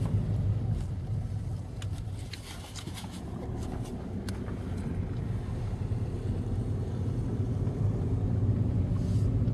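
Car engine and tyre noise heard from inside a moving car: a steady low hum that dips a little about one and a half seconds in and then slowly builds again.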